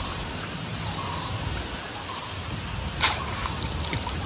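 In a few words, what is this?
river ambience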